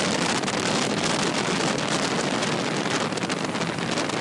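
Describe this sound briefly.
Helicopter in flight.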